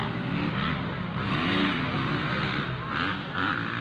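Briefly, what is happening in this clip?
Motocross dirt bike engines revving on the track, the engine note rising and falling repeatedly, with spectators' voices mixed in.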